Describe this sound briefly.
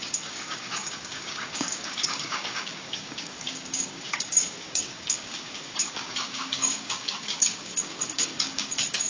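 Pomeranian breathing hard and whimpering faintly while humping a plush toy in a fabric dog bed, with quick rustling and scratching of the toy and bed.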